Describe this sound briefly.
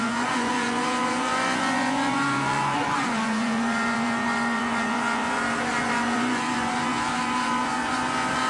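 Honda race car engine heard from inside the cockpit under hard acceleration.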